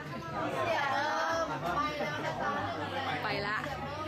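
People talking, with several voices chattering over one another.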